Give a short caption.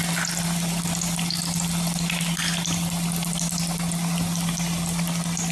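Battered eggs dropped into hot sunflower oil.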